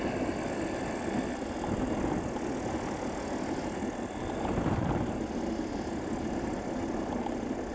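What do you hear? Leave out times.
FlyLight PeaBee microlight trike's engine and pusher propeller running, mixed with air rushing past the open cockpit, on final approach and landing.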